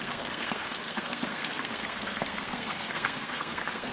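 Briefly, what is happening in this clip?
Freshwater spring water flowing steadily over rocks into a rock pool, a continuous burbling trickle with faint droplet ticks.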